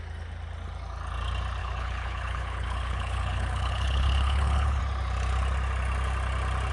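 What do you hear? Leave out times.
Diesel farm tractor engine running steadily as it ploughs with a rear-mounted tiller, a deep low drone.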